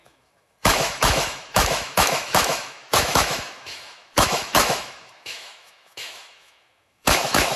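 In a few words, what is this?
pistol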